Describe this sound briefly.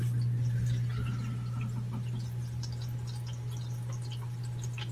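Aquarium filter running in a turtle tank: water trickling and dripping at the surface over a steady low hum.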